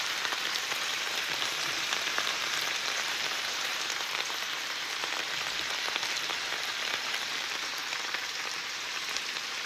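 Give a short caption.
Freshly washed kale flowers and white chard sizzling in a pan of hot sesame oil and garlic: a loud, dense crackling hiss that slowly dies down.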